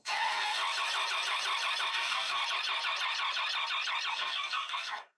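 Dodge Ram 2500's V10 engine cranking on the starter for about five seconds without catching, an even pulsing churn that begins about half a second in and stops suddenly near the end. The engine cranks but won't start because the crankshaft position sensor is dead.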